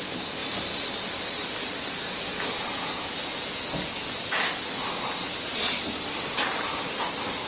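Steady hiss of a phone's microphone and room background, with a few faint clicks, the clearest about four and a half seconds in.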